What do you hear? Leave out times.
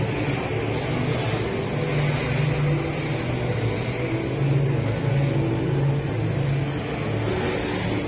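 Electric motors of RC drift cars whining, rising and falling as the cars accelerate and slide around the track, over a steady low hum.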